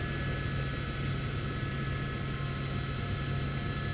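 Helicopter in flight heard from inside the cabin: a steady low rotor and engine drone with a thin, steady high whine over it.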